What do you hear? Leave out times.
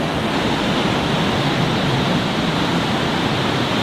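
Heavy storm surf breaking on a rocky shore in strong wind: a dense, steady rush of water and wind.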